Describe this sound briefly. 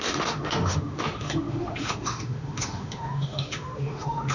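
Chewing and biting on fried chicken: a steady run of short, soft mouth clicks.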